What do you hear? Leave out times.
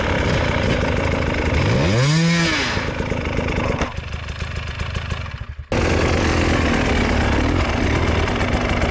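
Two-stroke enduro dirt bike engines running over rough ground.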